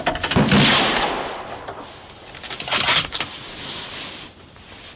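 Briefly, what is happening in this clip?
Handling noise at a shooting bench: a series of sharp clicks and rustling as the shooter's hands work at the bolt-action rifle.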